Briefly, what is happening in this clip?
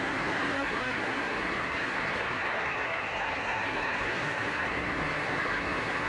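Four DT750 brushless motors spinning 11x4.7 Gemfan propellers on an H-frame quadcopter in flight, heard from a camera on the airframe itself: a loud, steady drone of motors and props whose pitch rises and falls again and again as the throttle changes.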